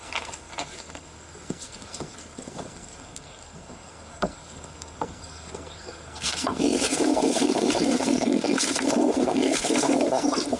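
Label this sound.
pigeon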